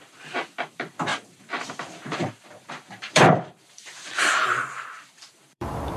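Wooden knocks and rattles against a dresser, then one loud bang just before three and a half seconds in, like a drawer or cupboard door slammed. Near the end the sound cuts abruptly to a steady even rumble.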